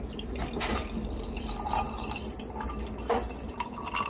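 Cold brew coffee being poured in a steady stream over crushed ice in a glass tumbler. A few light clicks are heard, with one sharp click about three seconds in.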